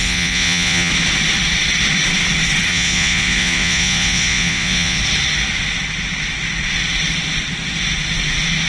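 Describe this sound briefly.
Wind rushing over an action camera's microphone and skis running over groomed snow on a downhill run.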